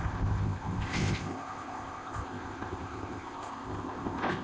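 1997 Blue Bird TC2000 school bus's 8.3 Cummins inline-six diesel running at idle, with a short burst of hissing air from its air system about a second in and a brief knock near the end.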